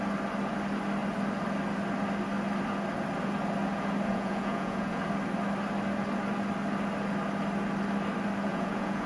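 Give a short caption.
Optimum D180x300 Vario mini lathe running with its chuck spinning while the carriage feeds toward the chuck: a steady motor and gear hum with a low steady tone.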